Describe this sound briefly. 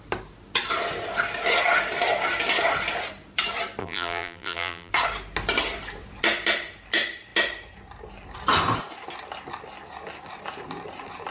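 Flour being sprinkled into a ceramic bowl.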